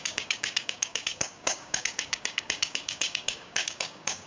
Montreal: Rue St. Catherine - Rue St. Catherine
equipment used: Nagra Ares MII
Spoon Player busking in the street